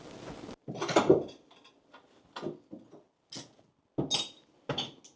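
Footsteps crunching and clinking on a floor littered with debris and broken glass, about six uneven steps. A steady background hiss cuts off abruptly about half a second in.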